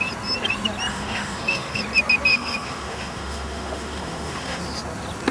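A small bird calling: a run of short, high chirps over the first three seconds, coming faster about two seconds in. A single sharp click near the end.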